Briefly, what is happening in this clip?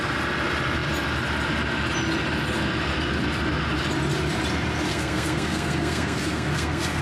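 Rag rubbing polish by hand over the painted metal skin of a Piper aircraft's fuselage, repeated scrubbing strokes as it lifts oxidised paint, over a steady engine drone of heavy equipment.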